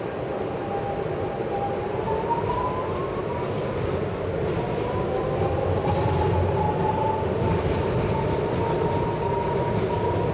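R160 subway train's electric propulsion whining over a steady rumble of the moving cars, the whine rising in pitch twice and then holding steady as the train gathers speed. Wheels click now and then over rail joints.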